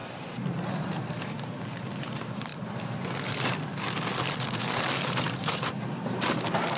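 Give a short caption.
Pancakes frying in a pan of hot oil, with a metal pancake press and spatula scraping and clinking against the pan.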